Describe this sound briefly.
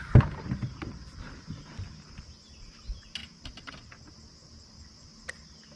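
Birds calling repeatedly over a steady high hum of insects.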